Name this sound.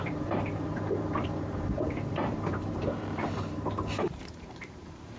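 fishing tackle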